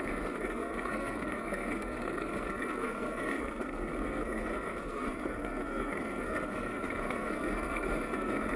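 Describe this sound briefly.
Homemade wooden gravity go-kart rolling fast down a tarmac lane: a steady rumbling road noise of its wheels on the asphalt.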